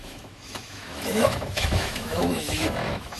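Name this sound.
air compressor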